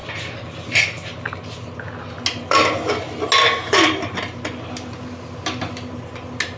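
A pressure cooker's lid being fitted into the pot and its handles closed together: a few metal clanks and scrapes, loudest about two and a half and three and a half seconds in, followed by a few lighter ticks.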